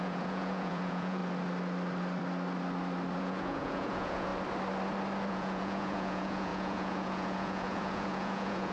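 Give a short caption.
A 2017 Kawasaki SX-R 1500 stand-up jet ski's four-cylinder engine running at steady cruising speed, over a constant rush of water and wind.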